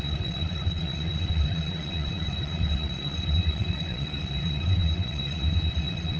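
Korean-built diesel-electric locomotive's engine running steadily: a low, pulsing rumble with a thin, steady high whine over it.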